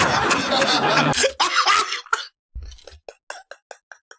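Hearty laughter from a crowd and a man, which breaks off about one and a half seconds in, followed by a quick run of short breathy laughs that fade away.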